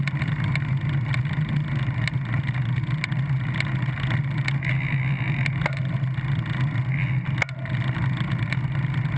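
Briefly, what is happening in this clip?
Steady rumble and vibration picked up by a camera mounted at a bicycle wheel's quick-release skewer while riding.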